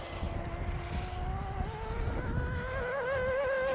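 Small nitro-powered RC car's two-stroke glow engine screaming at high revs. Its pitch climbs over the first two seconds as the car accelerates, then wavers up and down with the throttle. Wind rumbles on the microphone underneath.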